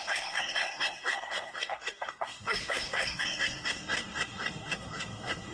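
Rapid high-pitched laughter, a quick run of short 'ha' syllables at about five or six a second. A low background rumble comes in a little under halfway through.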